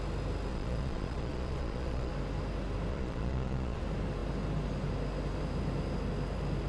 Sound effects > Objects / House appliances
Subject : A portable home dehumidifier OLS12-009-1 by Finether. Date YMD : 2025 06 05 Location : Albi France Indoors. Hardware : Tascam FR-AV2, Two Rode NT5. Left/mic 1 = 2cm away front facing. Right/Mic 2 = 30cm away rear facing. Weather : Processing : Volume adjusted independently. Phase inverted one microphone. You may also want to play around solo-ing one channel, or mixing both into a mono sound.
220v, 50hz-electrisity, Dehumidifier, Finether, FR-AV2, home-appliance, indoors, NT5, OLS12-009-1, Rode, Start-Finish, Tascam, ventilation